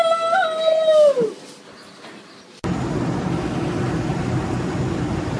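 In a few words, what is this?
airplane cabin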